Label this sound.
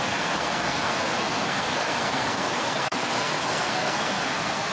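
stream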